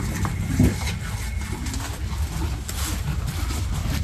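Cows feeding at a trough: chewing and rustling through chopped grass stalks, with scattered crunches and a brief louder sound about a second in.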